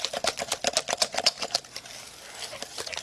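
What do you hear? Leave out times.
Wire balloon whisk beating softened butter and icing sugar in a glass bowl.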